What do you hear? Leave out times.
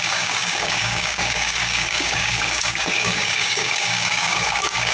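Chicken pieces deep-frying in an aluminium pot of hot oil, a steady sizzle and bubbling as the water cooks out of the meat. A low steady hum runs underneath.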